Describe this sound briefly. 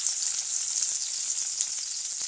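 Chopped garlic sizzling in hot oil in a metal wok, with a spatula scraping and knocking against the pan as it is stirred: the sauté that starts a chicken adobo.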